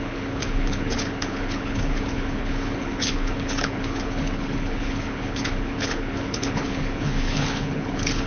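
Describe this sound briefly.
Trading-card packs being handled: the foil wrapper crinkling and cards sliding and tapping against each other, heard as scattered short crisp crackles and clicks over a steady low hum.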